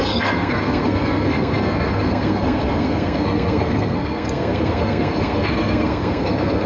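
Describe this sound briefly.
Workshop machinery, likely a metal lathe, running with a steady rumble.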